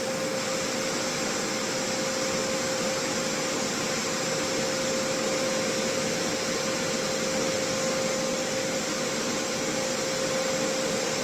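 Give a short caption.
Cleaver-Brooks FLEX boiler burner's combustion-air blower running steadily during the pre-ignition purge, with no flame yet lit: a steady rush of air with a constant hum.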